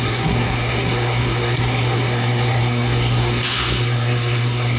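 Steady low machine hum with faint higher steady whines, cutting off near the end. A single sharp click about one and a half seconds in and a short hiss or scrape about three and a half seconds in.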